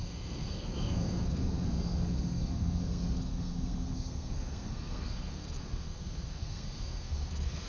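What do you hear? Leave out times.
Insects chirring steadily over a low, steady rumble.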